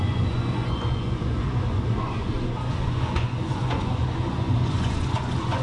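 Large stockpot of broth boiling hard on a commercial gas range, a steady rumbling bubble, with a few light clinks about halfway through and near the end.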